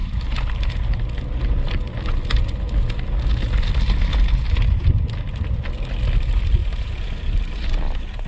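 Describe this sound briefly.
Wind rumbling on a bike-mounted action camera's microphone, with the crackle of gravel-bike tyres rolling over a wet, rough, potholed lane.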